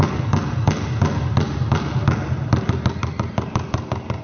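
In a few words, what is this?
basketball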